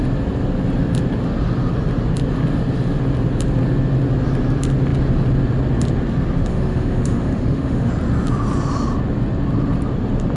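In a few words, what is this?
footsteps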